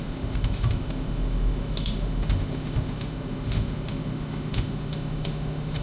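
Computer keyboard keys and mouse buttons clicking irregularly, one or two clicks a second, over a steady low hum.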